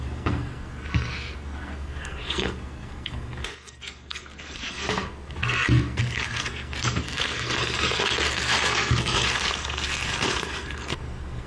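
A few light clicks, then thin plastic packaging crinkling and tearing for several seconds as a natto container is opened and its sauce sachet torn, with a sharp snap about five and a half seconds in.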